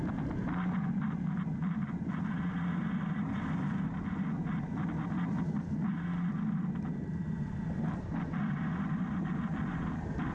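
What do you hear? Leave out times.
Motorcycle running steadily at road speed, its engine drone mixed with wind rushing over the microphone.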